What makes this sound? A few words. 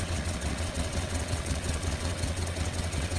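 motorcycle engine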